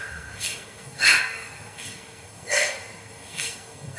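A woman's short, forceful breaths out, one with each cross lunge, coming about every second and a half, with fainter breaths in between.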